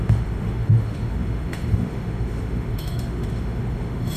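Small steel parts of a Glock pistol slide clicking and clinking as they are handled and fitted during reassembly: a few sharp knocks in the first second, then light metallic clinks now and then, one near the end.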